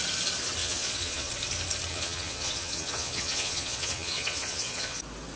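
Sliced onions sizzling in hot oil in a pressure cooker: a steady frying hiss that starts suddenly as they go in, dropping abruptly to a quieter hiss about five seconds in.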